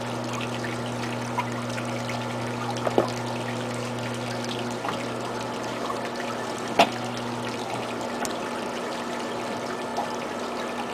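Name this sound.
potter's wheel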